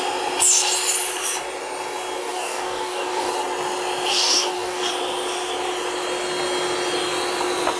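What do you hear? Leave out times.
Vacuum cleaner running steadily with a constant hum, sucking leftover toner out of a photocopier's developer unit.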